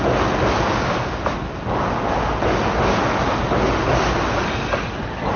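JR East E531 series electric train passing close by: a steady rumble of steel wheels on the rails, with brief dips about one and a half seconds in and near the end as the cars go by.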